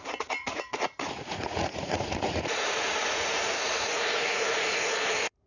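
A paper sack of concrete mix being torn open with a few sharp rips and rustles. Then, from about two and a half seconds in, a steady electric paddle mixer runs, stirring the concrete in a bucket, and it stops abruptly shortly before the end.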